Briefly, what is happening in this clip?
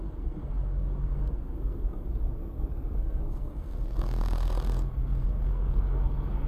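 Car cabin noise while driving: a steady low rumble of engine and road, with a faint engine hum.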